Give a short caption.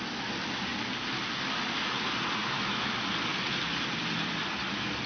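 Model trains running on a layout's track.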